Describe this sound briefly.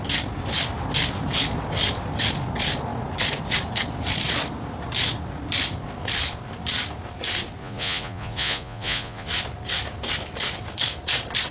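Hand ratchet clicking as it backs out the 10 mm lower intake manifold bolts on a supercharged GM 3800 Series II engine.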